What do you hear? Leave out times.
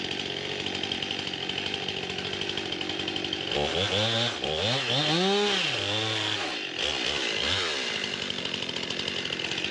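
Chainsaw cutting into a standing tree trunk, putting in the felling notch, its engine speed rising and falling as the chain bites.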